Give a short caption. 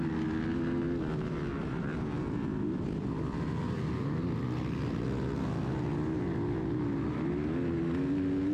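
Small four-stroke pit bike engine heard from onboard, its pitch rising and falling over and over as the throttle is opened and closed through the track's turns and jumps. Other pit bikes' engines run close around it.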